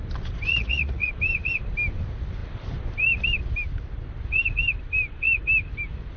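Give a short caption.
Whistled duck calls.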